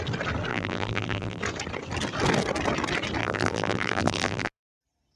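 Engine and road noise heard from riding in an open tuk-tuk, steady and loud, cutting off suddenly near the end.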